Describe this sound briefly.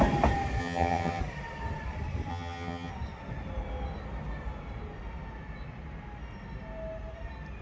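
Class 72 electric multiple unit passing close by as it slows for a station stop: wheels rumbling on the rails with clicks over the track, and electric motor whine falling in pitch as the train brakes.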